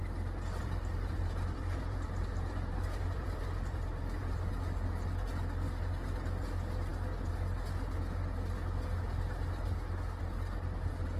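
Kubota DC105X rice combine harvester running steadily: its diesel engine and threshing machinery make a loud, even noise with a strong low hum.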